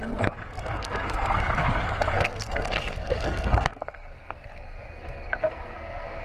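Underwater camera sound: rushing, bubbling water with many small clicks and crackles over a low rumble. About three and a half seconds in it cuts to a quieter, steadier underwater sound with faint steady tones.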